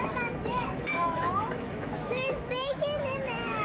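Children's high-pitched voices calling and chattering.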